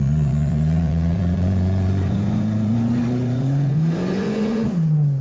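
Turbocharged, carbureted VW Gol engine accelerating hard, heard from inside the cabin: revs climb steadily with a thin high whine rising alongside, then rise sharply about three and a half seconds in and fall away near the end. The turbo is not reaching its target boost on this pull, which the crew calls low pressure.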